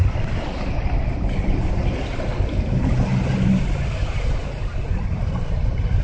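Outboard motor of a small fire-brigade boat running as it passes close by, its hum clearest in the middle, under heavy wind rumble on the microphone.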